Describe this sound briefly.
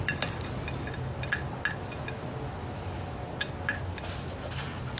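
A sparrow pecking at potato-chip scraps on a china plate.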